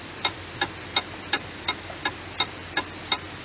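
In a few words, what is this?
ticking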